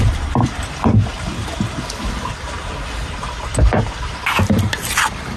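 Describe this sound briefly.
Wooden pestle pounding and grinding garlic cloves in a wooden mortar: a series of irregular wooden knocks and thuds.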